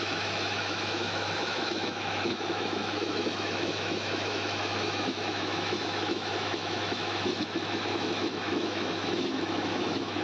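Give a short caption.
Electric flour mill (chakki) running steadily while grinding spice into powder: a constant low motor hum under a dense grinding noise.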